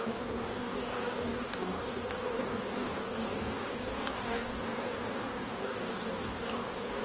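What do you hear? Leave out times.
Honeybees buzzing steadily around an opened hive as their brood frames are lifted out: a continuous low hum.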